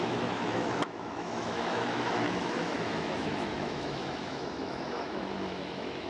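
Zeppelin NT airship's propellers and engines running as it flies low toward the listener, a steady propeller drone. A sharp click comes about half a second in, after which it is slightly quieter.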